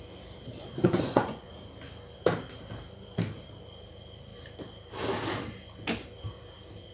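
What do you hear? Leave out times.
A handful of separate knocks and clacks of kitchen things being handled on a wooden table.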